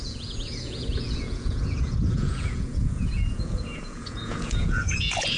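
Small birds chirping over a low, uneven rumble, with a few sharp clicks near the end.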